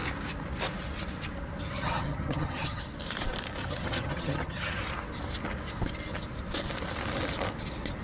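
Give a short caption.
Dry cement lumps being crumbled, with irregular sharp crackles and snaps and some scraping, over a steady low rumble.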